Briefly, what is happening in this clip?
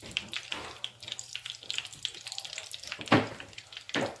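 Eggplant balls deep-frying in a small saucepan of hot oil.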